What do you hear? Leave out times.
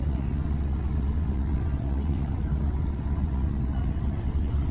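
Car ferry's engines running with a steady low rumble, mixed with the churn of propeller wash as the ship pulls away from the dock.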